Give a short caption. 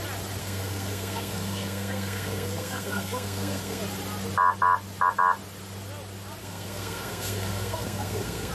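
A boat's engine running steadily under way with a low hum, over the rush of the wake churning past the hull.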